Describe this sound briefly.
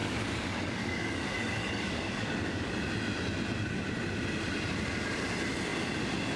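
Freight train of double-stack intermodal well cars rolling steadily past close by: a continuous rumble of steel wheels on rail with a high, wavering squeal from the wheels over it.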